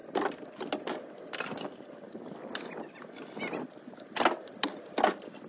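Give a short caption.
Split firewood being tossed by hand into a pickup truck bed.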